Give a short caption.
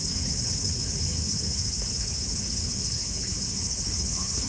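Steady high-pitched chirring of an insect chorus, crickets or similar, over a low background rumble.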